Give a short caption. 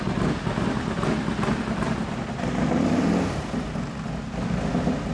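Harley-Davidson Milwaukee-Eight V-twin, built out to a 143 cubic inch MHP Dominator, idling steadily through a Thunderheader 2-into-1 exhaust.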